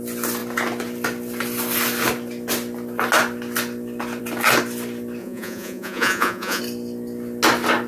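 A Matchbox toy truck's plastic blister pack and cardboard card being torn open by hand: scattered crinkles, snaps and clicks, the sharpest about three, four and a half and seven and a half seconds in.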